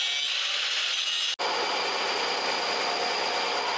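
Angle grinder grinding a steel tab clamped in a bench vise. About one and a half seconds in, the sound cuts to a belt grinder running steadily as the tab is ground against the belt, rounding its corners.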